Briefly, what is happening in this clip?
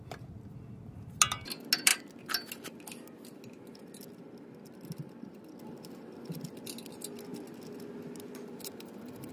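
Steel bearing-puller parts clinking and tapping against the front axle housing bore and its old needle bearing.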